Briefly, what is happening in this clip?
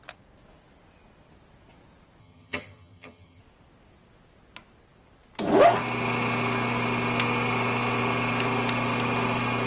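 A few sharp clicks.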